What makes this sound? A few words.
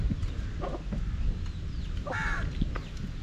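chicken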